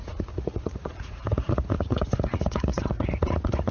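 Fingertips tapping and scratching fast on a black fabric baseball cap. The taps are scattered at first and become a rapid, even run of about ten a second from about one and a half seconds in.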